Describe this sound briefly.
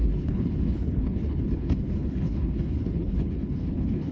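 Inside the cabin of a Boeing 737-800 on its takeoff roll: the CFM56-7B engines at takeoff thrust and the wheels on the runway make a steady low rumble, with a faint steady engine tone above it.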